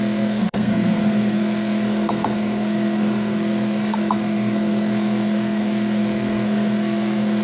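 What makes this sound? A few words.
computer mouse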